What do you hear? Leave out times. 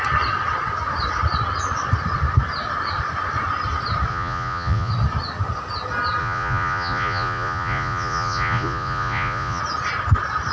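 Outdoor ambience of birds chirping against a steady high drone, with low rumbling bumps and a few sharp knocks from the handheld phone's microphone.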